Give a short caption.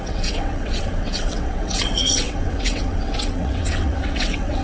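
Close-miked eating of mutton rice: a metal spoon scraping and scooping rice on a ceramic plate, along with chewing. It comes through as an irregular run of small clicks and scrapes, with a couple of louder scrapes.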